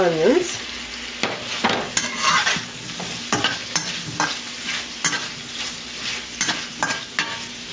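Sweet peppers and onions frying in a little oil in a wok, sizzling steadily, while a metal spatula stirs them with repeated sharp clicks and scrapes against the pan.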